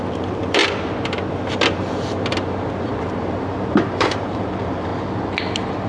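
Short, scattered clicks and knocks of oily metal VANOS parts being handled and fitted together by hand in a steel tray, about five in all, over a low steady hum.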